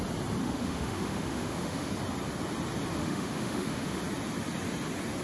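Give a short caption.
Ocean surf breaking on a sandy beach.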